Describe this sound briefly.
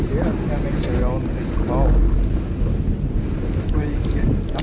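Wind buffeting the microphone over water sounds around a small boat, with scattered small clicks and knocks.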